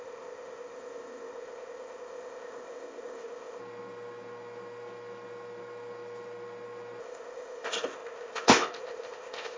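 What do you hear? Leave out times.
Steady electrical hum with one strong, even tone and fainter tones above it, broken by a few sharp clicks.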